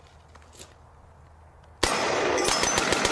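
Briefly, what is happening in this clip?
Rifle fire.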